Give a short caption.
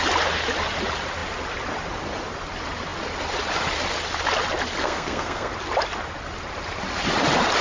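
Ocean waves washing in over a shallow shore.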